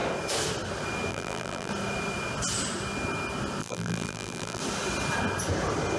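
RP Injection 270 PM-CE PET preform injection moulding machine running: a steady mechanical hum broken by short, sharp hisses and knocks every second or two. It stops suddenly near the end.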